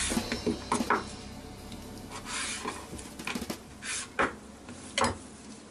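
Kitchen knife scraping and knocking on a wooden cutting board while a squid fin is trimmed, with a few sharp knocks about a second in and again past the middle.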